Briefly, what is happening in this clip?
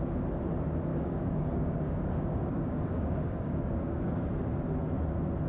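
Steady rumble of an STM Azur rubber-tyred metro train running through the tunnel, heard from inside the car, with a low hum held under it.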